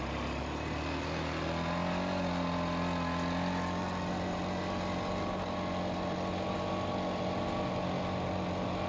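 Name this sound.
ATV engine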